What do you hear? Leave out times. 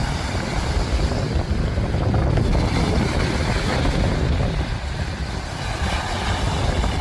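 Wind buffeting the microphone in an uneven, gusting low rumble, over the wash of small surf breaking on the beach.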